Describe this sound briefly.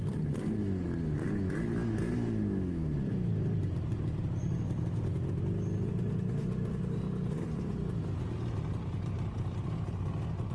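Rajdoot Yamaha RD350 in low-torque trim, its two-stroke parallel-twin engine running and being revved.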